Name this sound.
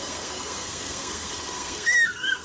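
puppy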